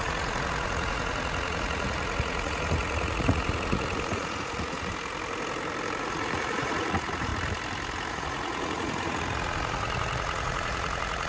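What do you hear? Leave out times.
Isuzu 4JB1-T 2.8-litre turbo-diesel four-cylinder idling steadily.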